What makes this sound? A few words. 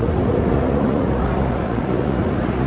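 room ambience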